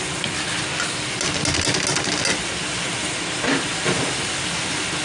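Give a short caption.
A metal spatula scrapes and clicks against a metal wok as bitter gourd fried in spiced oil is stirred, over a steady sizzle. The fry has reached the stage where the oil has separated from the masala.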